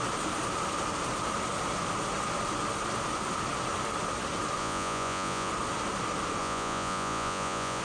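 Steady rain falling on a tiled terrace and potted plants, a continuous even hiss with no let-up.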